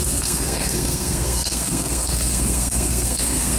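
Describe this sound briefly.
Cornmeal-coated salmon croquettes frying in a skillet of hot oil: a steady sizzle with many small scattered pops and crackles.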